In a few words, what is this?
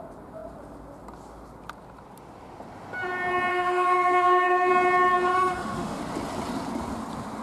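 train horn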